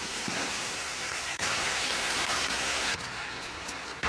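Steady background hiss with a few faint ticks, a little louder for a stretch in the middle.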